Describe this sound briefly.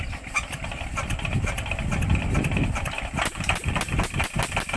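12 hp Petter single-cylinder diesel engine starting.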